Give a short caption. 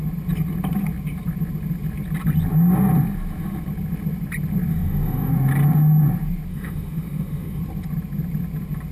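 Motorboat engine running at idle, a steady low drone.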